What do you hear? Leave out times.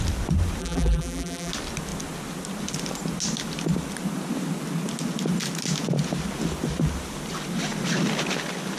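Dry twigs snapping and pine branches rustling as small dead twigs are broken off for a tinder bundle: scattered sharp cracks and clicks at an irregular pace.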